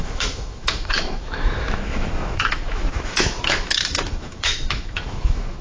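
Torque wrench with an extension and socket working the manifold nuts on a Ford Model A engine: scattered metallic clicks and ratchet ticks at uneven intervals, on the first torquing pass to 25 foot-pounds.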